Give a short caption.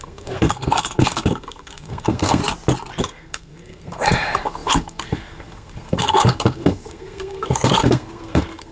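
Steel G-clamp screws being wound down by hand on a wooden cigar-box press, giving clusters of small clicks and light metal rattles from the sliding T-bar handles.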